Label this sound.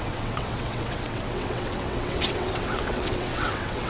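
bird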